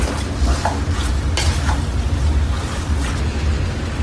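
A wooden spoon stirring a thick okra-and-tomato stew in a metal pan: a few short scrapes and knocks of the spoon against the pan over a steady low hum.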